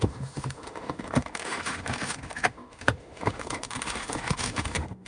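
Plastic wrapping on trading card packaging being torn open and crinkled, in two longer rustling stretches with handling clicks between them.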